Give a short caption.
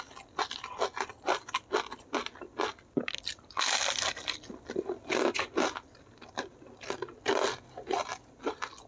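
A person chewing and crunching crispy fried food close to the microphone: a steady run of crisp cracks and mouth sounds.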